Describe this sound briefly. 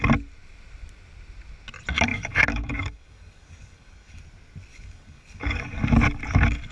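Rubbing and rustling on a hand-held camera's microphone as it is carried on a walk, in four loud bursts over a faint steady background.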